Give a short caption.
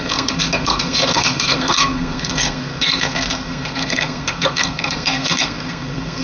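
Small metallic clicks, taps and light scraping as hand tools work the valve keepers loose from a compressed valve spring retainer on an LS400 aluminium cylinder head.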